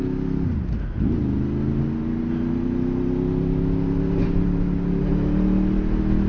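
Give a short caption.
Honda VFR's V4 engine pulling away and accelerating, its note rising steadily through the gears.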